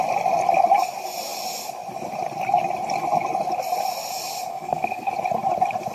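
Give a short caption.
Scuba diver breathing through a regulator underwater: short hissing inhalations alternating with gurgling bursts of exhaled bubbles, about seven breaths, over a steady hum.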